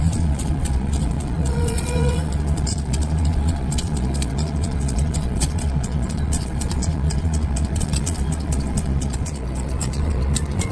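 Union Pacific diesel locomotives rolling slowly past up close: a steady low engine rumble with rapid clicking from the wheels on the rails. A brief high tone sounds about one and a half seconds in.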